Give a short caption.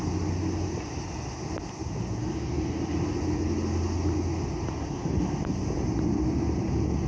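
Steady low rumble of boat engines running on the water, with three sharp clicks spread through it.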